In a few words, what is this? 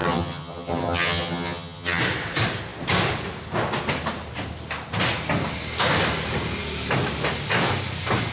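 hammering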